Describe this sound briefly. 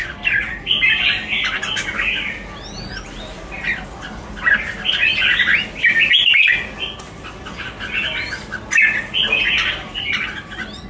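Caged pied red-whiskered bulbuls calling and singing.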